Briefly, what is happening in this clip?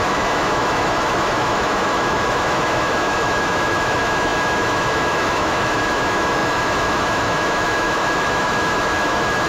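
Jet engine noise heard aboard an aircraft in flight: a steady, loud rushing roar with a constant high whine through it.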